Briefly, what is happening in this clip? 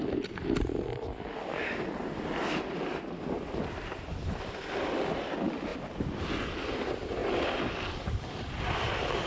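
Snowboard sliding down a snow slope.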